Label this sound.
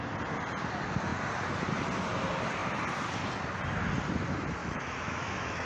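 traffic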